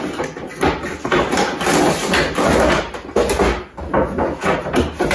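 Cardboard and plastic packaging of an action-figure box being handled, with irregular rustling, scraping and small clicks as the plastic blister tray is slid out of the cardboard.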